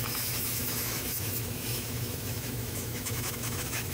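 Mechanical pencil scratching across sketchbook paper in short, quick, irregular strokes, over a steady low hum.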